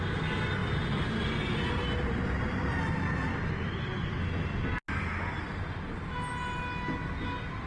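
Dense city traffic: a steady low rumble of engines with vehicle horns sounding now and then, including one held horn near the end. The sound drops out for an instant about five seconds in.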